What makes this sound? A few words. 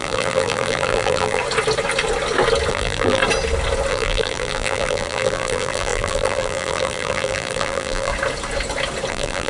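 knife chopping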